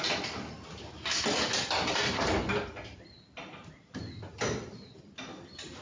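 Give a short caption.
Irregular metallic clicking and clatter.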